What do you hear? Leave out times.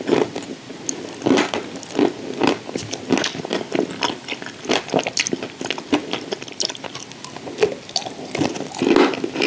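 Close-miked chewing of a mouthful of clay: a steady run of irregular crunches and clicks, some louder crunches standing out.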